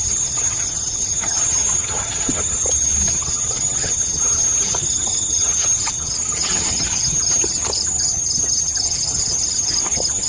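Night insects: a continuous high, steady trill with a rapid, regularly pulsed chirping just below it, typical of crickets.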